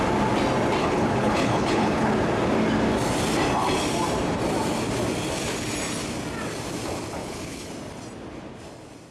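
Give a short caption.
JR Nara Line 103 series electric train running past along the platform, its motors and wheels loud, with wheel clicks over the rail joints.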